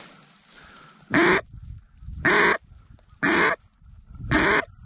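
Mallard duck call blown as single loud hen quacks, four of them about a second apart, to call in ducks.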